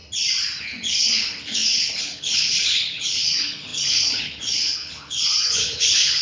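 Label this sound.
budgie chick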